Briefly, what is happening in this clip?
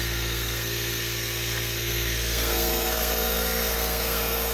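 Electric vertical-tank air compressor running steadily, its motor and pump giving a constant hum with steady tones.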